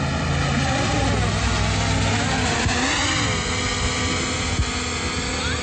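A low outdoor hum that swells towards the middle and then eases off, with two soft knocks.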